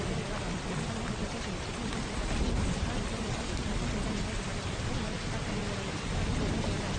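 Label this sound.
rain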